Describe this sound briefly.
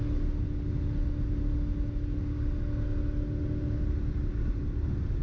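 2011 Ducati Monster 696's air-cooled L-twin engine through its stock exhaust, heard from the rider's seat while cruising.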